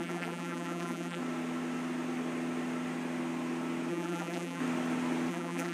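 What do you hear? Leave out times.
A steady low electrical or machine hum with a hiss over it, unchanging throughout.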